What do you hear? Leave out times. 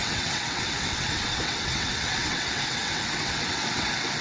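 Large sawmill band saw running and ripping jackfruit-wood planks.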